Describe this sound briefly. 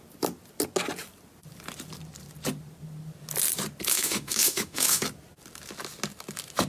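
Slime pressed and kneaded by hand, giving off sticky pops and crackles.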